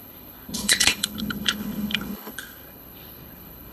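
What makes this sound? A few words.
can tab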